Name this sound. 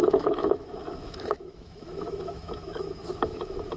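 kayak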